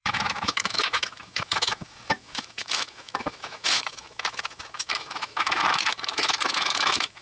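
Scattered light clicks and clinks of tools and hardware during a slip-on muffler install, some in quick clusters, with gaps of silence between them and a busier patch near the end.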